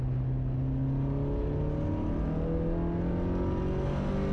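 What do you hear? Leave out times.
Turbocharged Mazda Miata four-cylinder engine pulling hard at full throttle, heard from inside the cabin. Its pitch climbs steadily as the revs rise toward about 7,600 RPM.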